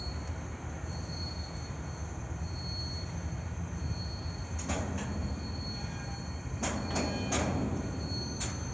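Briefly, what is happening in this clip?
CN freight train of covered hopper cars rolling past: steady rumble of steel wheels on rail.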